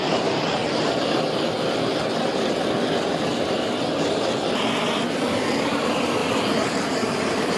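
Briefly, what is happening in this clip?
Steady, loud rushing noise of a running machine, starting abruptly.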